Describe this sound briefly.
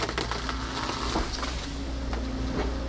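Wood cracking and splintering in a quick run of sharp snaps as an excavator bucket pushes over a small tree and breaks its branches, over the steady low hum of the excavator's diesel engine.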